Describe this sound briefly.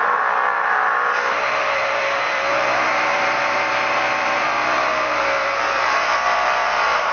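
Electric power tool motor whining at high speed in two long runs.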